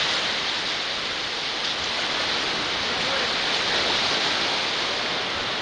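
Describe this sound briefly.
Sea surf breaking and washing over jetty boulders.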